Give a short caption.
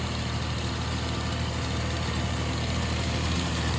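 A grapple truck's engine running steadily while its grapple grabs and crushes brush.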